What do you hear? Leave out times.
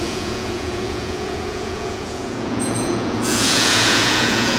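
Meitetsu electric train running, with a whine that rises slowly in pitch.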